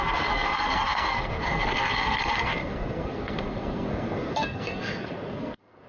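Aluminium camping pot and lid scraping and clinking as they are handled with a wire pot gripper on a canister gas stove, followed by a few light clinks about four and a half seconds in. About five and a half seconds in it cuts abruptly to the soft, steady rush of a shallow stream.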